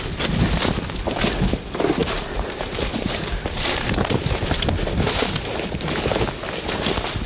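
Footsteps through woodland undergrowth: uneven crunching and rustling of leaves and brush underfoot as a person walks.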